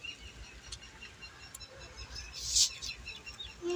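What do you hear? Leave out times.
Small birds chirping on and off.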